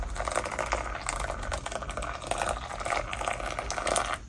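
Just-boiled water poured from a wide-mouthed kettle onto coarse-ground coffee in a cupping bowl, a steady splashing pour as the bowl fills, easing off briefly near the end.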